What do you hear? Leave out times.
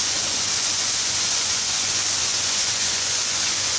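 Minced pork frying in a little lard in a steel wok: a steady hiss of sizzling fat.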